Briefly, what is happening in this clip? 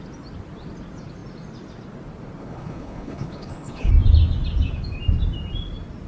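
Small birds chirping in short scattered phrases over a steady outdoor hiss.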